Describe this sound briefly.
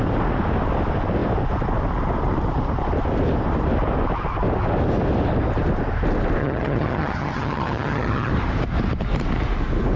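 Steady wind rushing over the microphone of a moving bicycle, mixed with road and passing-vehicle noise.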